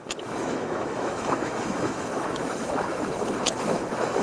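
Shallow river water splashing and rushing steadily as someone wades through the current, with two sharp clicks, one near the start and one about three and a half seconds in.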